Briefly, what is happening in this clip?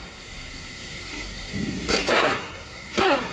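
Hand tools clicking and clanking against a car's front wheel hub and steering knuckle.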